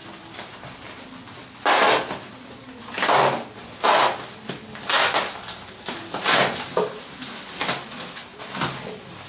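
Plastic bubble wrap crinkling in a string of short rustles as a package is unwrapped by hand; about eight rustles, the loudest about two and four seconds in.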